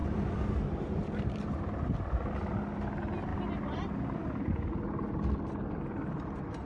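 A steady engine hum over outdoor street noise, with faint voices in the background and a short knock about two seconds in.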